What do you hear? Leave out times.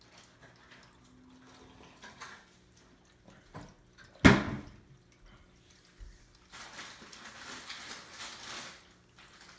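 Electric pet water fountain running: a steady trickle of water over a low pump hum. Occasional knocks and rustles break in.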